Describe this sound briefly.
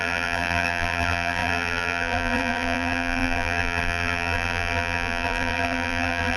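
Autograss racing car's engine at hard throttle, heard from inside the stripped car, revving up as it accelerates away across the dirt track.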